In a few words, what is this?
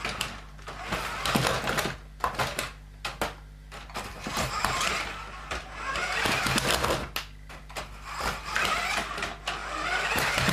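RC truck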